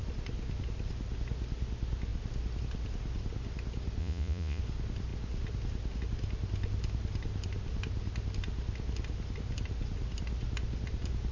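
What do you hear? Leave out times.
A small screwdriver working screws out of a Ruger Vaquero revolver's steel frame: scattered faint metal clicks and ticks over a steady low hum.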